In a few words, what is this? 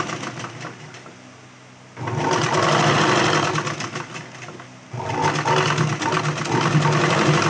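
sewing machine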